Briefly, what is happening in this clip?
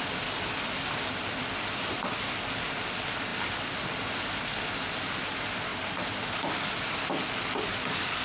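Pork mince and sliced eggplant sizzling in a frying pan, a steady frying hiss, with a few short clicks and scrapes as a spatula stirs and turns them against the pan.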